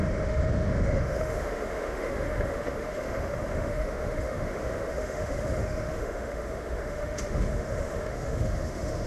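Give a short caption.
Steady, uneven rumbling noise of a bicycle being ridden, heard from a camera mounted on the bike: wind buffeting the microphone over the tyres running on a wet road.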